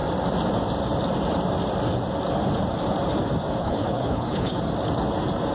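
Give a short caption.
Steady rumble and rolling noise heard from inside a moving Skylink automated people-mover train car, with no distinct events.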